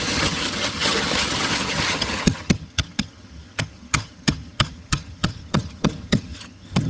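Dry concrete mix hissing as it pours into a post hole for about two seconds, then a run of sharp knocks, about three a second.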